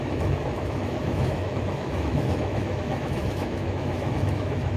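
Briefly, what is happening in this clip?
Passenger train in motion, heard from inside the carriage: a steady low running noise.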